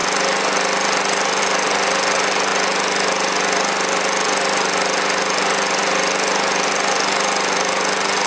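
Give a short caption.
Small engine running steadily at a fixed speed, in standard trim without HHO, driving a generator under a steady electrical load of about 350 watts. The note holds even, with no change in speed or loudness.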